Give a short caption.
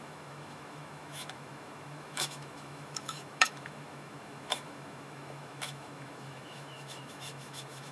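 Small knife carving the notch of a fresh bark whistle: faint, irregular sharp clicks and snicks as the blade bites into the soft green wood and knocks the board beneath.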